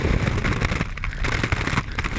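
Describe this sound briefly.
Waterfall water and spray hitting a GoPro camera up close.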